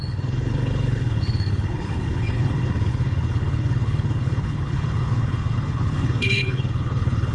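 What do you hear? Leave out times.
Motorcycle engine of a sidecar tricycle running steadily, heard from the sidecar.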